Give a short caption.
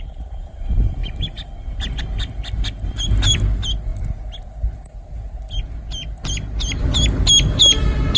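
A domestic duckling peeping with short, high calls.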